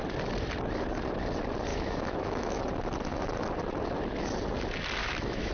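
Car driving fast through a series of corners, heard from on board: a steady rush of wind buffeting the microphone over the car's engine and road noise, with a brief louder gust a little past four and a half seconds in.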